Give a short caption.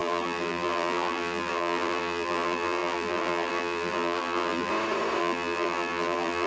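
Hamilton Beach 58148A countertop blender running on its puree setting, blending fruit and water: a steady motor whine.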